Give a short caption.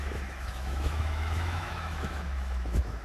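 UAZ 4x4 engine labouring and revving up and down as it drives through deep snow towing a loaded trailer.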